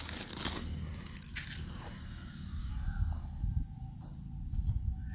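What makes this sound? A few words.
dry leaves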